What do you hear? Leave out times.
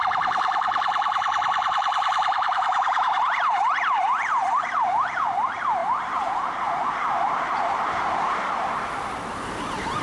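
Emergency-vehicle sirens in succession.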